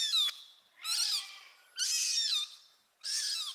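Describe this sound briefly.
A very young kitten crying.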